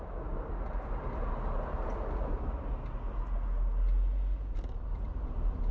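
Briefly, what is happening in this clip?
Steady road noise heard inside a car at freeway speed: a deep rumble of tyres and engine.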